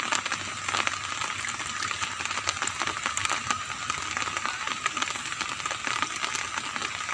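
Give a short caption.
Light rain pattering on a river's surface: a steady fine hiss made of many small drop ticks.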